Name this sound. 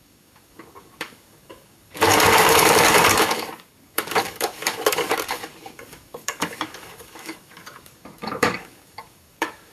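sewing machine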